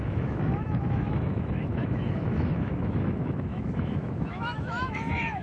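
Wind buffeting the microphone with a steady low rumble, over faint distant voices from the field; a voice calls out near the end.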